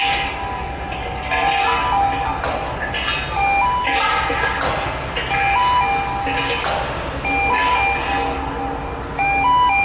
Crane and work noises at floating dock, Dunkerque, France - MOTU traveller Mk3, Rode NT-2A